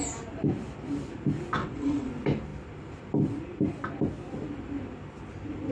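Rolling pin rolling out chapati dough on a rolling board: a rubbing sound broken by about seven irregular knocks in the first four seconds or so.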